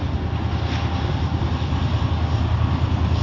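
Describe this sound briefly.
ONCF DH 350-class diesel-hydraulic locomotive hauling a passenger train past.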